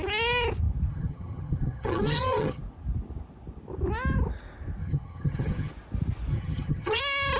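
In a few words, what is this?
cat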